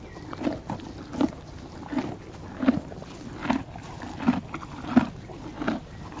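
Horse grazing: tearing and chewing grass in a steady rhythm, about one crunching bite every three-quarters of a second.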